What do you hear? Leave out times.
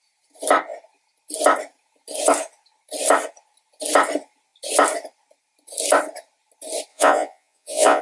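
Large kitchen knife slicing raw carrots into rounds on a wooden cutting board.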